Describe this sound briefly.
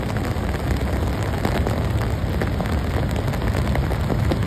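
Steady rain mixed with snow falling onto wet asphalt and grass, an even hiss of drops with a low rumble underneath.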